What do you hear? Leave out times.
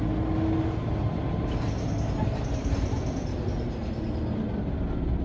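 Scania OmniCity single-deck bus's diesel engine and drivetrain heard from inside the saloon as the bus drives along, with a constant low rumble. Its pitch climbs and drops back several times as it accelerates and changes gear.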